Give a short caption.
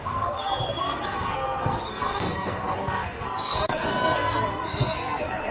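Sneakers squeaking on a hardwood volleyball court and the ball being struck, over many voices of players and spectators, all echoing in a large hall.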